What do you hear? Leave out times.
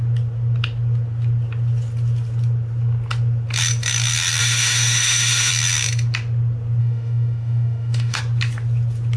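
Penn International 20 lever-drag reel being tested by hand with the drag engaged.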